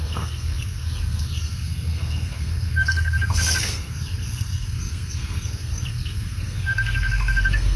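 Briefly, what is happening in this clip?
Outdoor ambience of birds chirping and calling over a steady low rumble.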